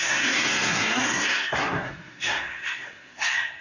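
Chalk drawing a large arc on a blackboard: one long scratching stroke for about the first second and a half, then several shorter strokes and taps.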